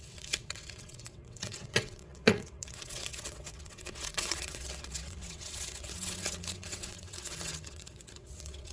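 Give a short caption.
Hands opening packaging.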